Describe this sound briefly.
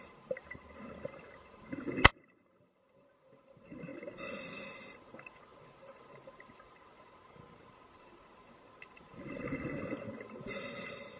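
Scuba diver's breathing recorded underwater.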